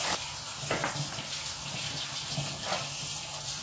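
A metal spoon clinking against a glass bowl as sliced onion is scraped into it, then a couple more light knocks, over a steady watery hiss.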